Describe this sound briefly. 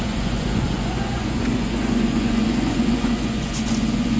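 Steady low background rumble.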